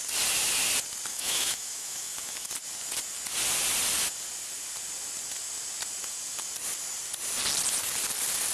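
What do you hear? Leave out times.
Metal lathe turning an aluminium bush.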